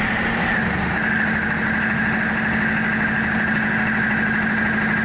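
Caterpillar 3508 V8 diesel generator engine running steadily at constant speed after a fuel calibration, with a steady high whine above the engine note.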